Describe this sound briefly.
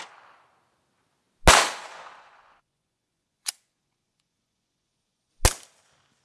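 Ruger 22/45 Lite .22 LR pistol fired with CCI Standard Velocity ammunition: two loud unsuppressed shots that echo.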